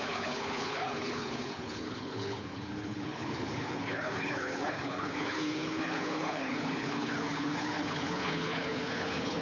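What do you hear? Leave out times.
A field of dirt modified race cars' V8 engines running at racing speed, a loud continuous pack sound whose pitch sweeps up and down as cars come past.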